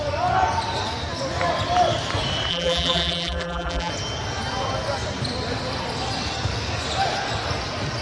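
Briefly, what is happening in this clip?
Basketball game sounds: a ball dribbling on the court, short high sneaker squeaks now and then, and the voices of players and spectators calling out.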